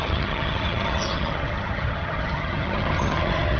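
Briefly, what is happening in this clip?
A road vehicle passing.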